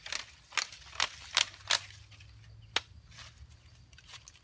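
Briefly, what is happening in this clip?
Plant stems and dry leaves snapping and crackling as they are pulled and broken by hand in undergrowth.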